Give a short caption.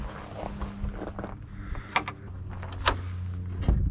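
Wooden smokehouse door pushed shut and its metal barrel-bolt latch slid home.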